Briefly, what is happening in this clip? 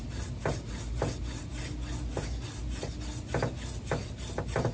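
Hand-drill friction fire-making: a horseweed spindle spun back and forth between the palms, its tip grinding in the divot of a water oak fireboard to work up an ember.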